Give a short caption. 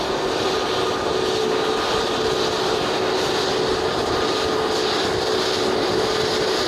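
Airbus A320neo's Pratt & Whitney PW1100G geared turbofan engines running at taxi power with a steady whine.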